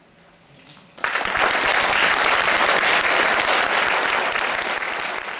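Audience applauding, breaking out suddenly about a second in after a near-quiet pause, easing a little near the end and then cutting off abruptly.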